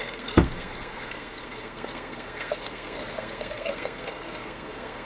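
Hard cider poured from a can into a glass mason jar: a faint, steady stream of liquid filling the glass. A dull knock about half a second in.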